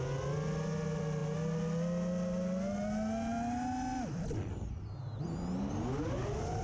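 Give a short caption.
FPV quadcopter's brushless motors and propellers whining at a fairly steady pitch, several slightly different tones together.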